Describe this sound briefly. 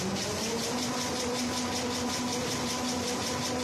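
JL-L2200 kitchen cleaning wipe roll production machine running as it winds a roll. It makes a steady mechanical clatter with a fast, even ticking.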